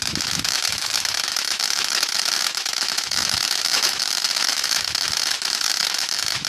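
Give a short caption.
Ground firework spraying sparks with a dense, continuous crackle of rapid small pops.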